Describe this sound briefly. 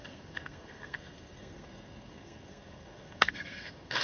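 Insects buzzing in a steady high-pitched drone, with a few faint short chirps.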